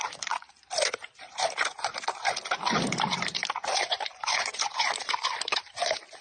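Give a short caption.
A giant panda biting and chewing a carrot: a run of irregular crunches.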